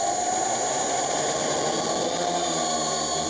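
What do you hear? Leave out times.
Small camera drone's electric motors and propellers whirring while it sits on the ground.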